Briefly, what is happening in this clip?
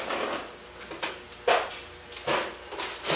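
Irregular clattering, knocking and rustling of household junk being picked up, shifted and bagged by hand, with a few louder knocks and a faint steady hum underneath.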